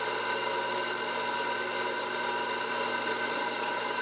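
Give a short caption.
Drill press running steadily as it drills a hole through a lithium pouch cell's aluminium tab.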